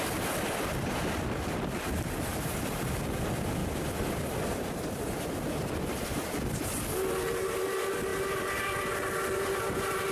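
Steam locomotive 621's whistle blowing one long, steady blast that starts a little past halfway in, over the loud rush of wind and running noise of the train heard from an open carriage window.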